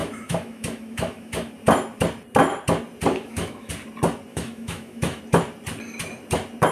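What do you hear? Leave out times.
Stone pestle pounding coarse salt, red chilli and garlic in a granite mortar.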